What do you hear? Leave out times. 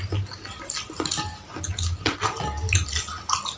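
Two people chewing and eating curried snapper head and rice with their hands: wet chewing mouth sounds with frequent short sharp clicks and low thuds throughout.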